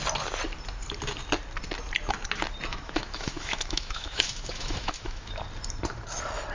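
Close-miked eating of roasted beef bone marrow: a metal spoon scraping and clicking against the inside of the bones, with wet mouth and chewing sounds as the marrow is eaten. The short clicks come irregularly, many times over.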